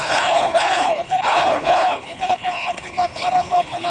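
A crowd of protesters shouting a slogan together twice in the first two seconds, answering a leader's shouted calls. Between and after the crowd's shouts, the lead voice calls out alone.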